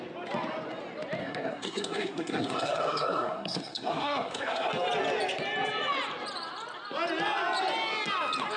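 Basketball bouncing on a hardwood gym floor, with sneakers squeaking in quick, high chirps as players run and cut, over the voices of players and the crowd.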